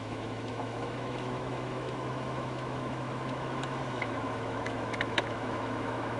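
Steady road and engine noise inside a moving car's cabin, with a low hum, growing slowly louder. A few sharp ticks about four and a half seconds in.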